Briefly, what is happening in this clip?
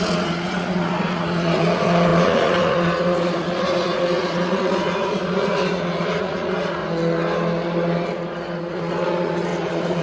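A field of pure stock race cars running laps, several engines at once, their pitches rising and falling as the cars accelerate and lift.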